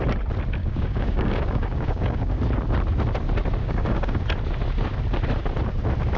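Airflow buffeting a camera's microphone under an open ram-air parachute canopy: a loud, steady wind rumble with constant ragged gusting.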